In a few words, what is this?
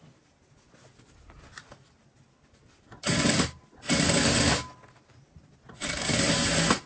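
sewing machine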